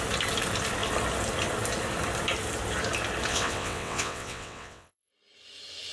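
Battered prawn fritters deep-frying in hot oil: a steady sizzle with frequent sharp crackles and pops, fading out about four and a half seconds in. A soft hiss rises again near the end.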